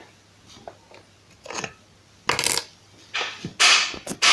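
Hard plastic and metal parts clattering as they are handled: faint clicks at first, then a run of sharp clacks with short ringing tails, the loudest in the second half. This is the yellow plastic transport plate being pulled off the chainsaw's bar studs and set down on the wooden table.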